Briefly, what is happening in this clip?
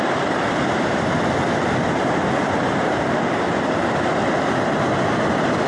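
Ocean surf breaking on a sandy beach: a steady, continuous rushing wash of waves.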